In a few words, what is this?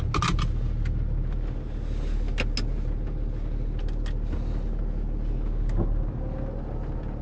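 car engine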